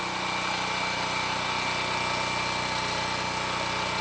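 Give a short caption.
Generac GP3300 portable generator's single-cylinder gasoline engine running steadily, heard up close: an even, unbroken engine hum with a steady pitch.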